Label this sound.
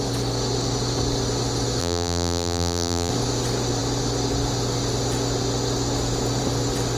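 TIG welder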